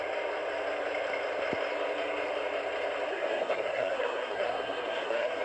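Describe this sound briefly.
ESU LokSound XL V4.0 sound decoder in a G-scale Piko BR 199 model diesel locomotive, playing a recorded 12 KVD diesel engine at idle through the model's small speaker: a steady, unbroken running sound.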